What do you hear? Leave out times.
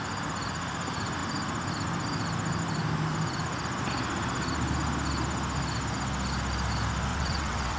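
Outdoor ambience: a steady low rumble of distant traffic under a regular high pulsing insect call.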